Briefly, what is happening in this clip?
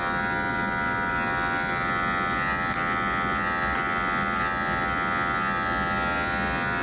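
Cordless electric hair clipper with a comb guard running steadily and cutting hair, a continuous motor buzz at one pitch.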